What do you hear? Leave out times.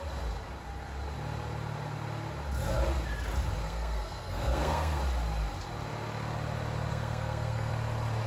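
Acura Integra's four-cylinder engine running at low speed with the throttle eased on and off as the car creeps forward.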